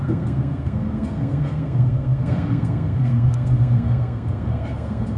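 A steady low mechanical drone that shifts a little in pitch, with a few faint ticks.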